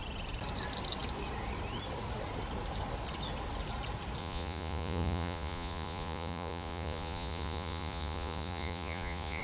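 Eurasian wryneck nestlings begging from inside a tree cavity: a continuous, rapid high-pitched ticking chorus. Underneath runs a low steady rumble.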